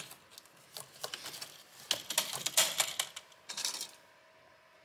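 The HP ProBook 450 G8's plastic screen bezel being pried up along its bottom edge near the hinges: a run of light clicks and crackles as the trim and its adhesive let go. The clicks are busiest about two to three seconds in and stop about four seconds in.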